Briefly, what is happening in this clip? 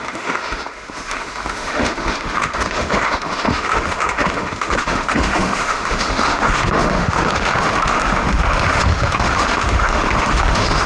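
Mountain bike clattering over rocky, loose ground: irregular knocks and rattles from the tyres and frame.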